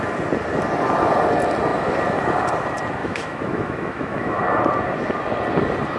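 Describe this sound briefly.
Jet airliner engines running out on the airfield.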